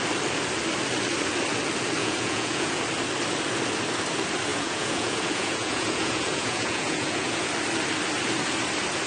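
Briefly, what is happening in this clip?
Muddy floodwater rushing steadily across a road, an even, unbroken roar of flowing water.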